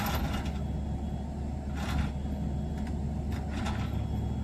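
Heavy truck engine running with a steady low rumble, with three short hisses about 2 s apart.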